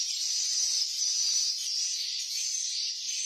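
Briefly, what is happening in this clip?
Loud, unbroken high-pitched twittering of swiftlets filling a swiftlet nest house.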